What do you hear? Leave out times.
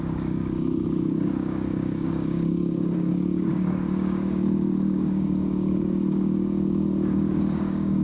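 Dirt bike engine running steadily while riding along a dirt trail.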